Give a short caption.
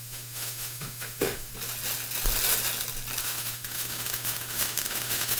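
Plastic package of baby spinach crinkling as it is handled and emptied into a skillet of frying shrimp, over the pan's steady sizzle.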